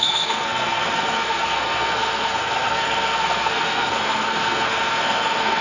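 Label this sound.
lathe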